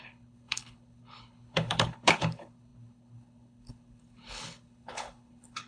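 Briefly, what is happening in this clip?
Sporadic light clicks and rustles of stiff crinoline mesh and ribbon being handled and pressed while a hot glue gun is used.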